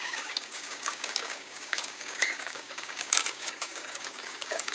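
Plastic bags and clear plastic packaging rustling and crinkling, with many small clicks and taps as firework shells are handled and packed by hand.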